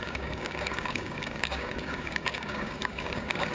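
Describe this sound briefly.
Inside a Gorenje GS 53314 W dishwasher during the wash: water jets from the rotating spray arm spatter steadily against the dishes and the camera, over a constant low hum from the wash pump.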